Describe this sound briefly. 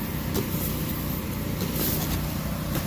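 An electric blower motor running steadily with a low hum, keeping an inflatable water slide inflated.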